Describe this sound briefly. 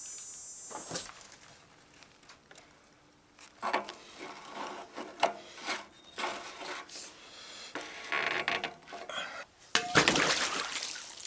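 Scattered light knocks and handling noises.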